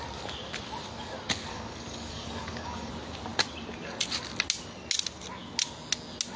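Hiker's footsteps and scuffs on a rocky trail: irregular sharp clicks and knocks, bunched together about four to five seconds in, over a steady background rush.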